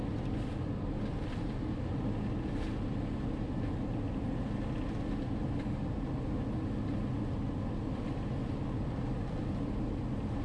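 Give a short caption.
Camper van cruising steadily on an open sealed road: a continuous low rumble of engine and tyre noise with no change in speed.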